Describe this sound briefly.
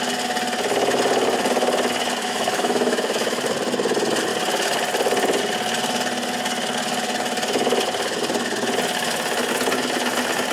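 Small benchtop metal lathe running with a steady motor whine as a cutting tool turns down a bar of pure-grade titanium.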